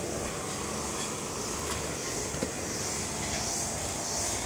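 A high-pitched chorus of forest insects, droning steadily and swelling and fading in slow waves.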